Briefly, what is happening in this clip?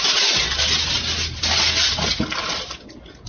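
Sheet of tissue paper rustling and crinkling as it is pulled out and spread across a desk for wrapping, in several bursts.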